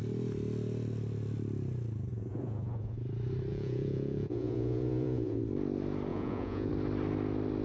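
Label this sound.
motorcycle engine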